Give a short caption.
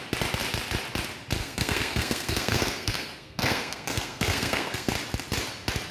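Ground firework burning and spraying sparks.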